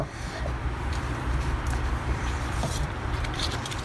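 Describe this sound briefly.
Silicone pastry brush dabbing butter around the cups of a metal muffin pan, giving a few light taps and clicks, over a steady low background hum.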